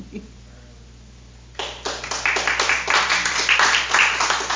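Audience applauding, starting suddenly about two seconds in and carrying on as a dense, irregular clatter of many hands clapping.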